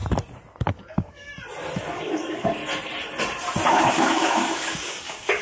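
Toilet flushing: a few sharp knocks and clicks, then rushing water that builds, peaks and dies away near the end.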